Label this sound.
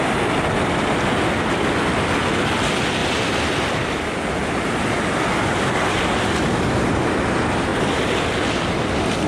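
surf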